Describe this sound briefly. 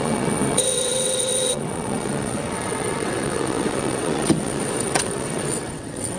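DEVE hydraulic elevator car travelling in its shaft: a steady mechanical running noise.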